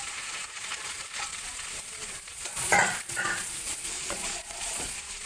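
Sliced garlic, onion, green chillies and carrot strips sizzling in hot oil in a non-stick pan, stirred and scraped with a wooden spatula. A brief louder burst comes about halfway through.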